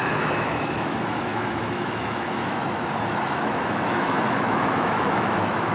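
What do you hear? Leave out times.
BNSF coal train rolling across a steel railway trestle: a steady rumble of wheels on rail, with a thin high squeal coming and going.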